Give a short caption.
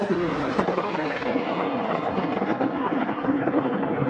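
Thunder from a close lightning strike.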